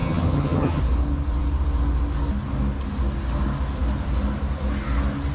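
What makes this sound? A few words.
boat engine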